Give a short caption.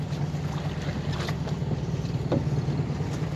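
Fishing boat's engine running with a steady low hum, with a few faint knocks.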